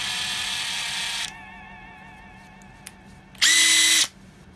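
Makita TP141D 18 V cordless 4-mode impact driver running free with no load, triggered twice: a run of about a second and a half, then a louder, shorter run near the end of the first four seconds whose whine rises as the motor spins up. The tool is on its top speed setting.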